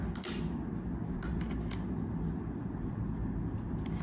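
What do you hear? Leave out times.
Steel precision screwdriver bits clicking against the magnetic metal case and tray of a Xiaomi Wiha 24-in-1 kit as they are handled.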